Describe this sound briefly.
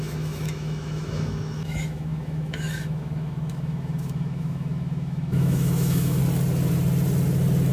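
Steady low hum of a motor or fan, stepping louder and softer a few times, with a few faint knocks and clatters on top.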